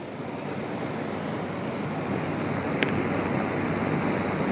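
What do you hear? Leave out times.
Krisbow exhaust fan running.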